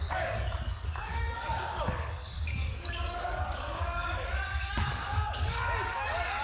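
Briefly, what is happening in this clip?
Volleyball rally sounds in a large, echoing sports hall: the ball is struck and thuds on hands and floor, and players call out and talk to each other.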